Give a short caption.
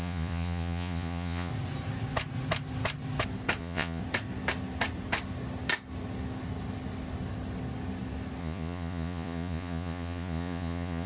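Moulding sand being rammed into a sectioned metal casting flask: a series of sharp, irregular knocks and taps as the rammer strikes the sand and the flask, over a steady low mechanical hum.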